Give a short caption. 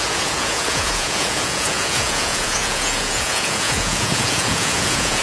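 Heavy downpour: a steady, loud hiss of rain falling on a flooded street.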